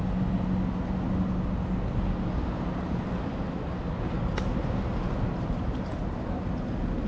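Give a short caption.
City street traffic.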